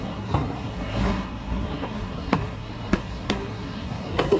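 A metal ladle clinking and knocking against a steel serving platter and bowl, a handful of sharp knocks at irregular moments with a quick cluster near the end, over a steady low background rumble.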